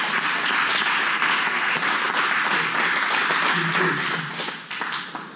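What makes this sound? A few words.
applause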